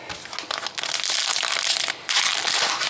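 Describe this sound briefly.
Cards being handled, with a few light clicks as they are flipped.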